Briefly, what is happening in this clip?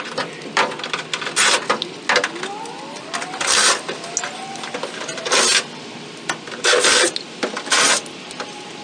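Hand tools working on the front-end bolts of a 1953 Chevrolet.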